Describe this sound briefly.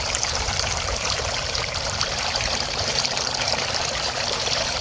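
Three-tier garden water fountain running.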